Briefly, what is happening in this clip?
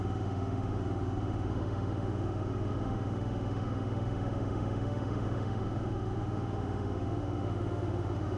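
Royal Enfield Interceptor 650's parallel-twin engine running steadily under way.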